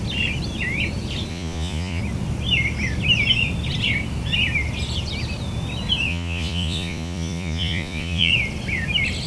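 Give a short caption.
Many birds singing at once in a busy twilight chorus, a constant overlap of quick chirps and trills, over a steady low rumble.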